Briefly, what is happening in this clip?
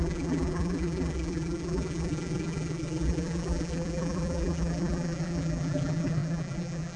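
Mini bike's small engine running under way.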